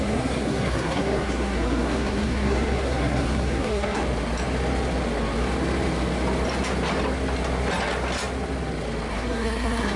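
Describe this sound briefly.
Daewoo Solar 50W wheeled mini excavator's diesel engine running steadily while the machine digs, its pitch shifting a little with the hydraulic load.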